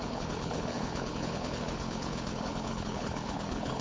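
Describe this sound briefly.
Snapper single-stage snowblower's small gas engine running at a steady speed.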